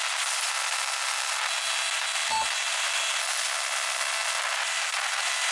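Radio static hissing and crackling, as of an incoming transmission, with one short beep about two and a half seconds in.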